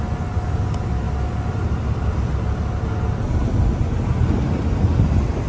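Steady low rumble of a moving vehicle, with a faint steady whine in the first half.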